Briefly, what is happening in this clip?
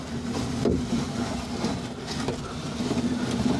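The hand-cranked rear quarter window regulator of a 1967 Mercury Cougar being wound up: its gears and arm work and the glass slides up its freshly greased channels with a steady grinding, rubbing noise.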